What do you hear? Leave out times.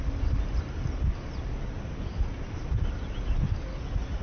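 Wind buffeting the microphone in irregular low gusts, with faint bird chirps now and then.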